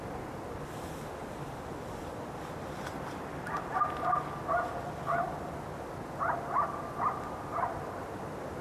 Тропа к Чертову стулу, Респ. Карелия, Россия - The Devils chair tract
The "Devil's chair" tract. You can hear the dogs barking, the forest rustling, the distant hum of the city. Day. Warm winter.